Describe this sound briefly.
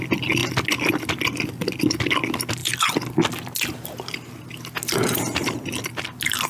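Gum being chewed right up against a microphone.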